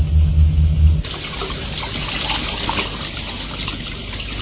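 A low pulsing hum that stops about a second in, followed by water running from a tap in a steady trickle.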